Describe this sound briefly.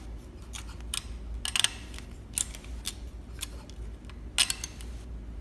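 Scattered light clicks and taps of a wire threader and small parts being handled while threading a Juki MO-6700DA serger's looper path, over a faint steady low hum.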